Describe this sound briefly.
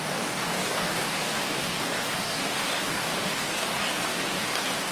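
Steady rain falling, an even hiss that holds constant without breaks or changes.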